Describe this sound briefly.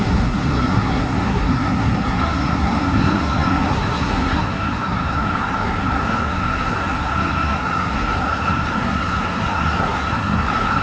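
Kelana Jaya Line LRT train heard from inside the car, running with a loud, steady rumble and a steady high whine.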